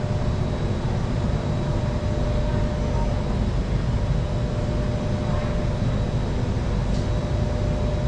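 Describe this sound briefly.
Singapore MRT train running steadily at speed, a continuous rumble with a faint steady whine and a few sharp clicks.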